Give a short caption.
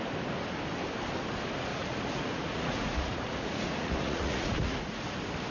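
Whitewater rapids rushing loudly and steadily. The sound turns muffled.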